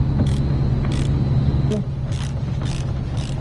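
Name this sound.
hand tool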